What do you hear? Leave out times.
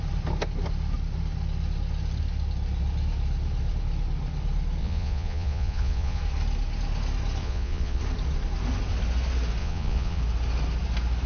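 Car engine and road noise heard from inside the cabin, a steady low drone while driving slowly.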